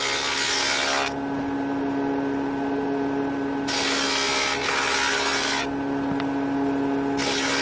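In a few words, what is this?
woodworking machine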